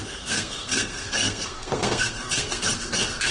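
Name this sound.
fish scaler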